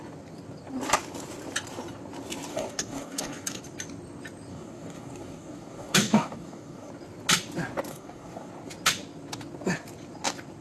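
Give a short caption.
Steel combination wrenches clinking and knocking irregularly against the strut rod bolt and nut of a 1965 Corvair's rear suspension as they are worked loose, one wrench hooked onto the other for leverage.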